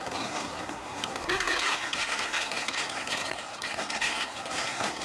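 Lumps of hardwood charcoal pouring from a bag into a metal charcoal chimney: a dense, continuous clatter of pieces tumbling in, growing louder about a second in.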